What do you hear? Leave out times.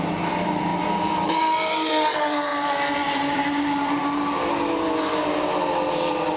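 Touring race cars' engines running hard around the circuit, several engine notes overlapping.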